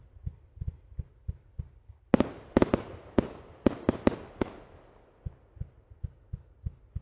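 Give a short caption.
Aerial fireworks going off in five quick volleys of low launch thumps and sharp bursting reports. A hiss runs through the first volley.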